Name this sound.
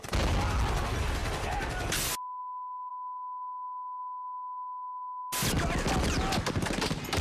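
gunfire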